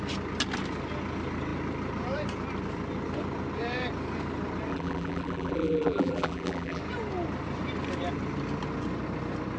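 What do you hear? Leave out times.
Scallop shells clacking against each other and against a metal measuring gauge as they are counted into a box, in scattered sharp knocks. Under them runs a steady boat engine hum, with muffled voices.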